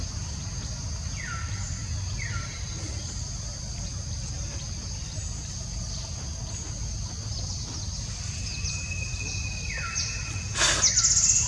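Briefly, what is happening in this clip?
Forest ambience: a steady low rumble under a steady high-pitched insect drone, with scattered short bird chirps.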